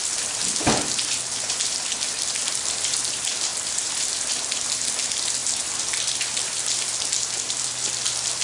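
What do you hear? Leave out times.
Heavy rain falling steadily, a dense, even hiss of rain on a puddled driveway and grass.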